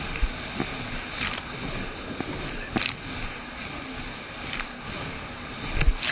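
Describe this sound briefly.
A jet ski engine running steadily under way, with irregular thumps and splashes as the hull hits choppy waves, plus wind on the microphone.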